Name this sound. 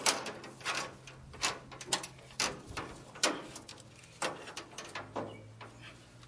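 bandsaw blade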